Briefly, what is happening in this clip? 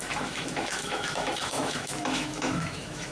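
A silicone spatula stirring wet semolina upma with green peas in a nonstick kadai: irregular scrapes and soft taps against the pan, with a wet squelch of the thickening semolina as it soaks up the water.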